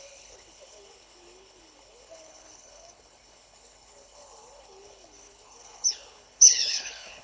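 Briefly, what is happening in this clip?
Crickets chirping in even pulsed trills, with faint low wavering calls underneath.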